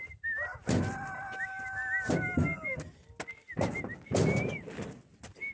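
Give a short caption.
Someone whistling a wandering tune, broken by several knocks and thunks as a canvas bag is handled at a pickup truck's cab and its door is shut.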